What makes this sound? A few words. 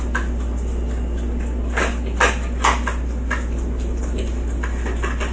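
dishes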